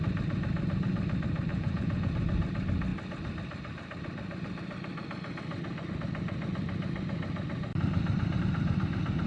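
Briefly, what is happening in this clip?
Two-wheel walking tractor's single-cylinder diesel engine idling steadily.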